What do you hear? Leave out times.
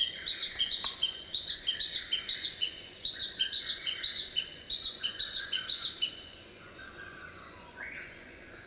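Songbird singing.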